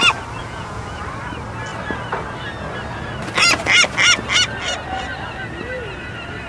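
Seagull squawks: two short cries near the start, then a quick run of about six cries about halfway through.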